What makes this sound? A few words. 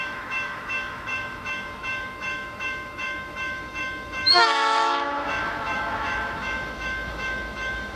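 train horn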